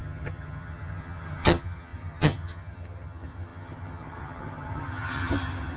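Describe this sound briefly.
Wooden cabinet drawers and a pull-out shelf sliding in and out on metal runners with a low rolling rumble.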